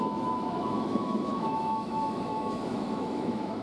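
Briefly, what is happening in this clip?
KRL commuter electric train moving along the station tracks: a steady rumble with high tones that step up and down in pitch.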